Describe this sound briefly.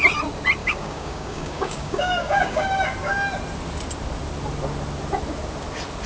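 Chicken clucking in repeated bursts of short pitched calls.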